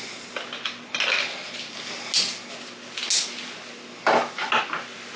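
Small hard plastic items clicking and clattering as they are handled and set down on a shelf, with sharp knocks about two, three and four seconds in.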